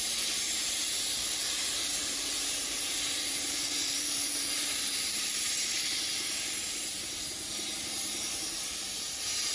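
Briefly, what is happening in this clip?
LMS Stanier Black Five 4-6-0 steam locomotive 5025 pulling away with steam hissing steadily.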